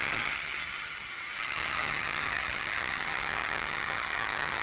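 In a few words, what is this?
crowd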